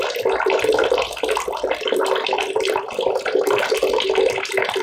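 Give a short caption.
Water pouring in a steady stream from a pipe outlet into a plastic bucket that is more than half full, splashing continuously.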